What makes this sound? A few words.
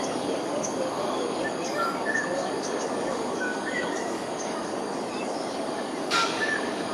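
birds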